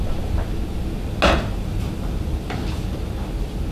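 A few light taps and one sharp click about halfway through, over a low steady hum of the hall: an actor's footsteps on the stage floor.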